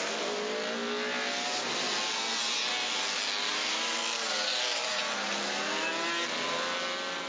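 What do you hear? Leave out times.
A pack of classic racing motorcycles revving and accelerating away from a race start, many engine notes rising and overlapping.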